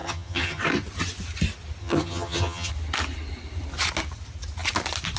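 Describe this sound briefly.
Unboxing handling noise: cardboard box flaps and packed items being moved, and a clear plastic bag crinkling.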